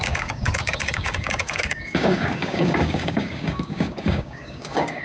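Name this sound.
clicking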